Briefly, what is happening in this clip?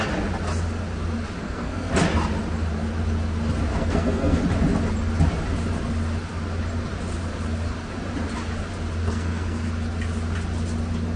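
Heavy diesel engine running steadily.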